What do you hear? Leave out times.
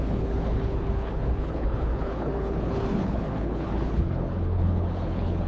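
Rushing whitewater of a river rapid around an inflatable packraft.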